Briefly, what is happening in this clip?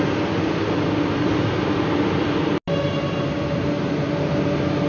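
Metro train pulling into an underground station and braking to a stop.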